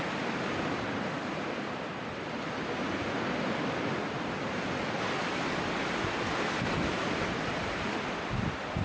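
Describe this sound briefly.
Steady rushing of lake waves and wind at the shore.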